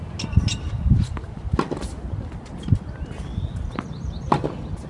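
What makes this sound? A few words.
tennis racket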